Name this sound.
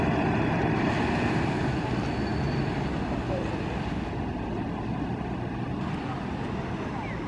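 dog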